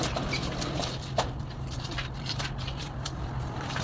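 Brush scrubbing a wet carpet: a run of short, irregular scraping strokes over a steady low hum.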